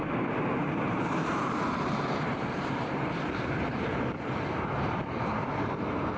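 Ilyushin Il-76 freighter's four Soloviev D-30KP turbofans at take-off power as it lifts off and climbs away: a loud, steady jet roar.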